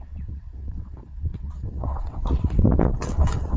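Irregular footsteps and scuffing on dry bare ground, with short knocks, busier and louder in the second half.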